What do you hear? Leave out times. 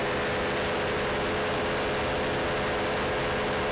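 Engine of a small aircraft running steadily at close range, very loud, its pitch sinking slightly over the stretch.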